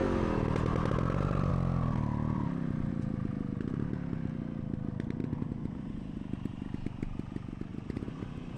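A 300cc two-stroke single-cylinder trials bike revving up loudly as it pulls away. It then runs on steadily and more quietly as it moves off, and revs up again near the end.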